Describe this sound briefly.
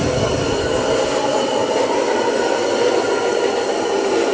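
Steady hiss of freezing rain and ice falling on the blind and the ice-coated woods.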